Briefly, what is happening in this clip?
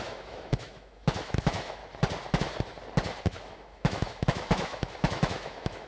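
Lesli Dezemberfest 512-shot compound firework cake firing.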